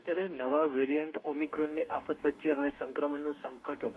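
Only speech: a newsreader reading a bulletin with no pause, sounding band-limited like broadcast audio.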